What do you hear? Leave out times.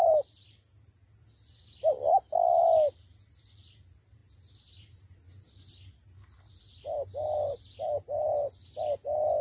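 Spotted doves cooing.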